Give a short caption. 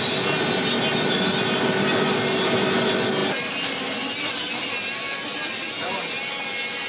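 A hand-held electric power tool running steadily against the carcass, a dense whirring rush with a grinding rattle.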